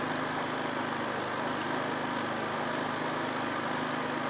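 Generac IQ3500 inverter generator running steadily, freshly started, with no load connected and economy mode off, so the engine holds full speed rather than throttling down.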